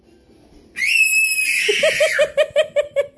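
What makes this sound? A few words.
child laughter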